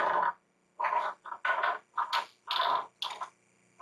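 Small makeup products being put away on a shelf and desk: a run of about eight short clatters and rustles of plastic packaging being handled and set down, the loudest at the start.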